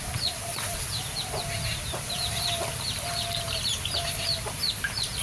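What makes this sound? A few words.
chicken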